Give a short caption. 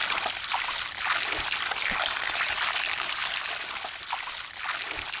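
Water from a garden tap pouring steadily into an enamel basin of raw chicken pieces and splashing as hands rinse and turn the meat.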